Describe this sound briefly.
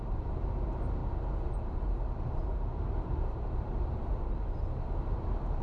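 Steady road and engine noise heard inside a moving car, mostly low rumble.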